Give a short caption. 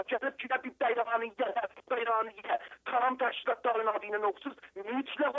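A person talking continuously over a telephone line, the voice thin and narrow as a phone call sounds, with only brief pauses.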